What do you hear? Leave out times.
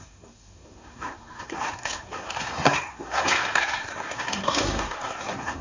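Plastic Kurkure snack packets crinkling and rustling as they are handled and emptied, with the crunchy sticks rattling onto plates and being chewed.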